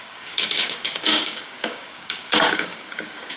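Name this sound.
grinder container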